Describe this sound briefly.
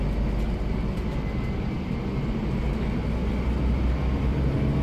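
Scania CN230UB bus's 9-litre five-cylinder diesel engine heard from inside the rear of the saloon, pulling the bus along, its note rising and falling with speed and gear changes.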